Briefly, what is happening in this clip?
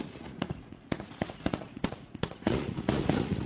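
A 1.2-inch 49-shot fireworks cake firing a rapid string of shots: sharp bangs from the launches and bursts, and crackling from the crackle-effect shells after many of the breaks.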